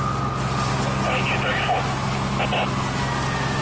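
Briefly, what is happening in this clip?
A fire engine runs steadily with a low, even hum while its hose line flows water onto a car fire.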